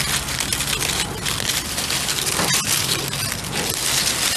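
Dry leaf litter and pine needles rustling and crackling with irregular small snaps as a hand digs into the soil and pulls at a ginger plant.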